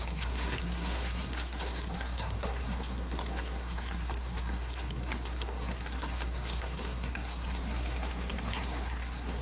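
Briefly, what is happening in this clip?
Sauce bubbling and crackling in a miniature copper frying pan.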